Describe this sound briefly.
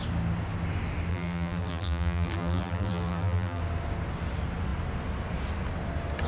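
Birds chirping in short, scattered high calls over a steady low hum.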